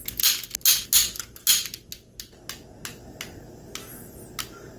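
A long-nosed butane utility lighter handled and clicked: a sharp knock at the start, then a quick run of sharp clicks for about two seconds, then fainter, sparser clicks until it lights.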